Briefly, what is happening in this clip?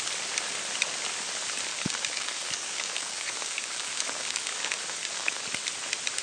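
Snowfall pattering steadily on reeds, branches and open water: a soft, even hiss full of small ticks, with a few sharper drops now and then.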